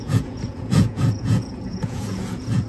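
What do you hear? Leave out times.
Honeybees humming steadily around an open Layens horizontal hive.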